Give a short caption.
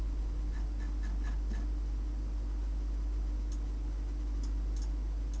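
Steady electrical hum with hiss, the background noise of a computer screen recording.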